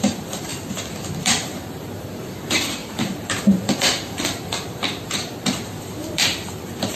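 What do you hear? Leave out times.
Jigsaw puzzle pieces being shuffled, picked up and set down on a hard board: a scatter of light, irregular clicks and taps.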